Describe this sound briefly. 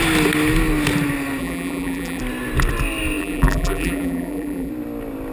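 Mountain snowmobile engine revving hard and easing off again and again as the sled ploughs through deep powder.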